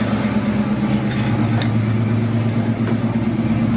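A 1968 Oldsmobile Cutlass's V8 idling steadily with an even hum, the heater running. A few light clicks come about one and a half seconds in.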